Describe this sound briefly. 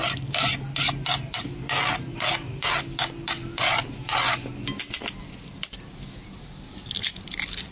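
A metal spoon scraping and tapping against a plastic cutting board and a metal bowl.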